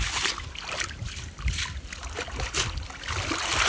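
Shallow muddy water sloshing and splashing as a cast net is hauled in by hand, with a swell of streaming, dripping water near the end as the net comes up out of the water.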